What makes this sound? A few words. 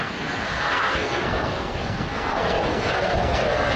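jet engine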